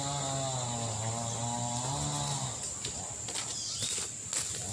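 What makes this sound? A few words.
bird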